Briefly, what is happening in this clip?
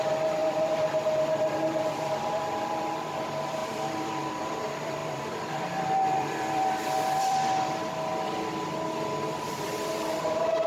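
Mazak Integrex 200-IV CNC turning and milling centre running a machining cycle: a steady high whine of several tones over a hiss of coolant.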